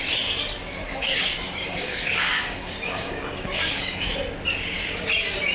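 Parrots in an aviary screeching and squawking, with harsh calls coming roughly once a second.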